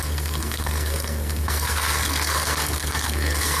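Bubble wrap crinkling faintly as it is handled, with scattered light clicks and rustles.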